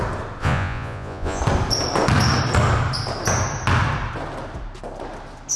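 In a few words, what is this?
basketball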